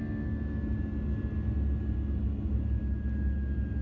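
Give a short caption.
Boeing 737-800's CFM56-7B turbofan engine heard from inside the cabin during climb-out: a steady drone with a hum of several tones.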